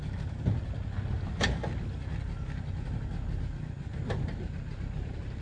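Small boat's motor running steadily with a low rumble, with a few sharp knocks, the loudest about one and a half seconds in and again about three and a half seconds in.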